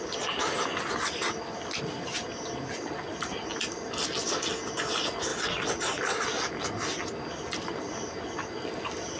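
Close-up eating sounds of rice and fried fish eaten by hand: wet chewing, lip smacks and small clicks, with soft squelches of fingers pressing rice. The sounds come irregularly and are busiest in the first two-thirds.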